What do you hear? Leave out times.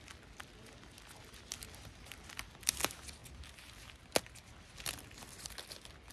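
Scissors snipping through plastic tape and the plastic wrap around an air-layer root ball, with the wrap crinkling and tearing: irregular sharp snips over a rustling of plastic.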